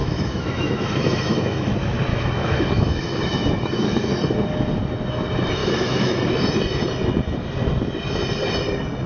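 Amtrak passenger coaches passing close by at speed: a steady rush and rumble of wheels on rail, with high ringing tones that swell and fade. It starts to die away near the end as the last car goes by.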